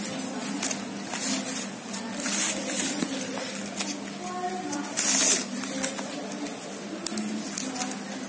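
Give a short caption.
Flat plastic basket-wire strips rustling, scraping and clicking against each other as they are pulled and tucked through woven knots by hand, in many short scattered scrapes.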